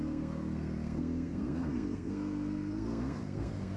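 Trail motorcycle engine running, revved up and back down once about halfway through.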